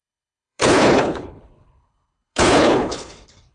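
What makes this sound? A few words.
rifle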